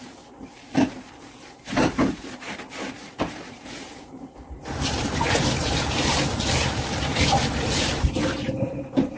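A few sharp knocks and clicks, then water running from a tap for about three and a half seconds from about halfway through, stopping shortly before the end.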